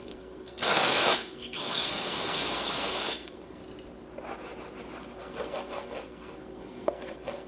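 Aerosol cleaner hissing from a spray can in two bursts onto a shop towel: a short one about half a second in, then a longer one of about a second and a half. Fainter rubbing follows as the towel wipes oil off the deck of the engine block.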